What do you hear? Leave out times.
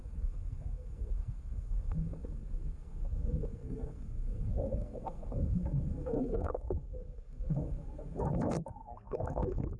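Underwater sound from a camera submerged in the sea: a low, dull rumbling and gurgling of water moving around the housing.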